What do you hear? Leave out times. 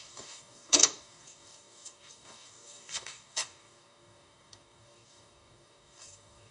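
Sharp metallic snaps of a spring-loaded center punch driving the float pivot pin out of a Honda Z50A carburetor held in a vise. The snaps come singly and in two quick groups of three, with light tool clinks and rubbing between them.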